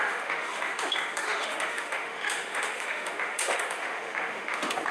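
Table tennis rally: the celluloid-type plastic ball clicks sharply off rubber-faced bats and the table top, one crisp tick every half second to a second.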